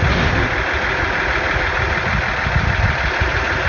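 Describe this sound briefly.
Aizu Railway diesel railcar idling at the platform: a steady engine rumble under an even, hiss-like whir.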